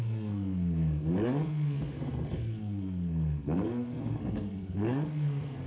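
Honda Mobilio RS's 1.5-litre i-VTEC four-cylinder engine revved in three quick throttle blips, each rising sharply and falling slowly back to idle. The exhaust comes out through an aftermarket racing muffler held on the tailpipe for a test fit.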